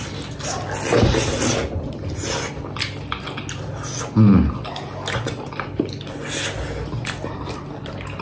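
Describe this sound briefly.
Chewing and mouth noises of someone eating buff momos close to the microphone: wet clicks and smacks.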